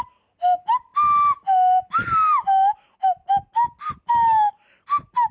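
A rosewood nose flute (mookku kuzhal) blown through the nose, with the open mouth shaping the pitch, playing a tune. It sounds as a clear, breathy whistle in separate notes that jump up and down in pitch. One note near the middle bends up and back down, and the notes come shorter and quicker in the second half.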